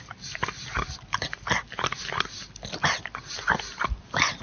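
Pug licking and mouthing a person's hand: a rapid, irregular run of small smacking clicks.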